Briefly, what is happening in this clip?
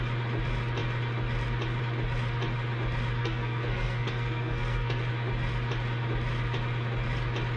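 Metal-cutting machine tool running steadily while it machines metal: a strong constant low hum with a quick, regular ticking over it.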